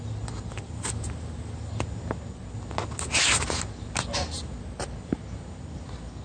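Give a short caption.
Soft rustling and scattered small clicks close to the microphone over a faint low hum.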